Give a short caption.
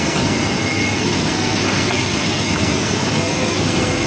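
Rubber production line machinery running steadily: a constant mechanical rush with a thin high whine and a few faint ticks.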